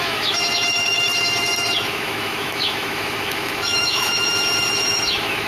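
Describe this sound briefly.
Loud warning signal with several steady notes at once.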